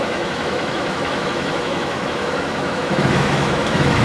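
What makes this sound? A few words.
motorcycle engine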